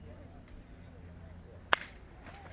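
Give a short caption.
A baseball bat striking a pitched ball.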